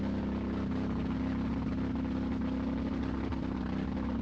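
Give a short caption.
Polaris Sportsman HighLifter ATV engine running under way, heard from the rider's seat. It holds a steady tone with a few brief rises and dips in pitch as the throttle changes.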